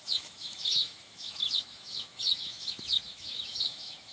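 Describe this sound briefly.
Many small birds chirping and twittering without a break, high-pitched.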